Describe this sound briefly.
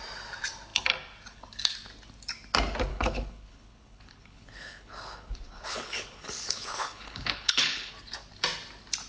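Small knife clicking and scraping against raw oyster shells as they are pried open, with shells knocking on a plate.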